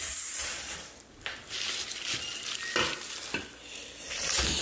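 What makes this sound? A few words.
packing material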